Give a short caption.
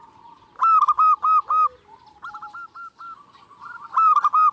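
Local zebra dove (perkutut) singing.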